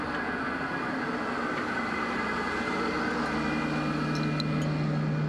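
Steady whir and hum of the International Space Station's cabin ventilation fans and equipment, with a low hum growing louder about three seconds in and a few faint clicks.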